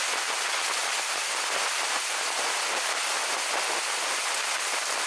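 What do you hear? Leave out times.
Steady rain, an even hiss with a few faint ticks.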